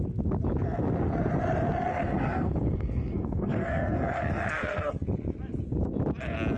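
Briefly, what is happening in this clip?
Young camel bawling in distress as it is wrestled down and restrained.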